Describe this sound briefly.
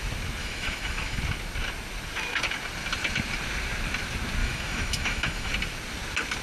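Wind buffeting the microphone and water rushing past the hull of a sailing yacht heeled over and under way in rough sea, with a few sharp clicks.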